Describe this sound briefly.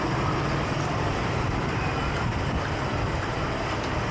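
Steady street traffic noise with a low engine hum underneath. A few light clicks of the metal spoon and chopsticks against the soup bowl come through here and there.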